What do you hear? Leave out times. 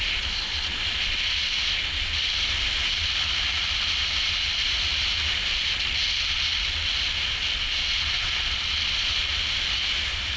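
Wind buffeting the camera's microphone with a low rumble, over the hiss of skis sliding and carving on snow, which swells and fades as the skier turns.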